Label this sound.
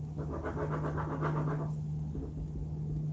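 pen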